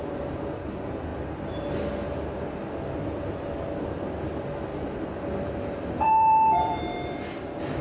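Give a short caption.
A 2010 Fujitec passenger lift car travelling up its shaft, with a steady rumble and a faint hum.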